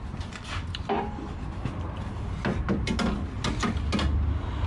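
A screwdriver clicking and knocking against the plastic grille of an 80 Series Land Cruiser while the grille's centre screw clip is pushed out, with a sharp knock about a second in and a quick run of clicks a little later.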